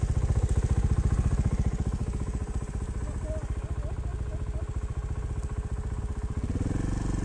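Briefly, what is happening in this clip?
Trials motorcycle engine running.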